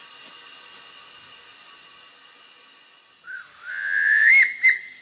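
A steam locomotive whistle blows about three seconds in. The first blast dips and then rises in pitch, and a short second toot follows. Faint steady high tones run underneath beforehand.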